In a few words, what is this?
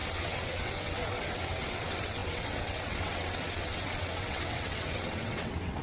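sizzling hot plate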